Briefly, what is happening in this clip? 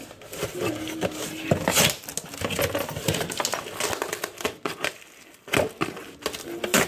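Plastic packing tape being peeled and ripped off a cardboard box, with crackling tears and cardboard rustling in irregular bursts.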